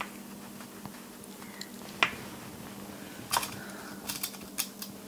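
Light clicks and taps of hands pinning layers of quilt fabric together on a cutting mat: straight pins handled and pushed through the cloth, with a quick run of several clicks past the middle. A steady low hum runs underneath.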